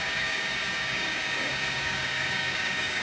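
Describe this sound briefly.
Cordless drill running at steady speed with a high whine, its bit drilling a hole into a bicycle frame tube.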